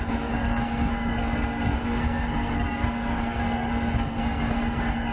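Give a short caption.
A steady hum holding one constant low pitch over an even hiss.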